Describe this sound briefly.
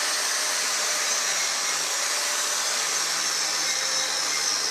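A chainsaw cutting into a wooden block, steady machine noise.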